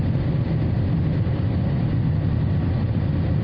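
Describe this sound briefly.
Airbus A321-231 cabin noise during climb-out after takeoff: its IAE V2500 turbofans and the airflow make a loud, steady low rumble, with faint steady tones above it.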